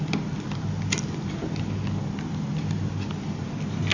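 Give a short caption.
Small irregular clicks and taps of fingers working flat ribbon cables and the flip-up latches of their connectors on an LCD TV's T-CON circuit board, over a steady low hum.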